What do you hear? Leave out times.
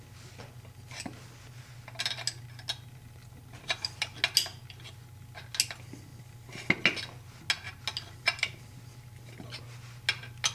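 Two steel wrenches clicking and clinking irregularly against each other and against a bolt and long rod coupling nut, used as a homemade splitter to force an ATV spindle's ball joints apart. There are a few sharper metallic knocks.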